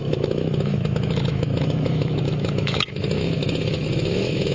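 Classic trials motorcycle engine running at low revs through a section, its pitch wavering slightly with small throttle changes. A single sharp knock about three seconds in.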